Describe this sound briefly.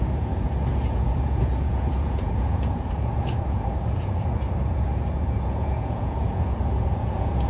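Passenger-cabin noise of an intercity train running at speed: a steady low rumble of wheels on the rails, with a few sharp clicks scattered through it.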